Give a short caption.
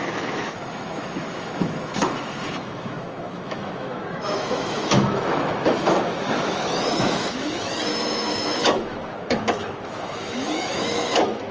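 Power screwdrivers on a car assembly line, whirring up to speed in several short runs that level off, over steady factory noise with a few sharp clanks.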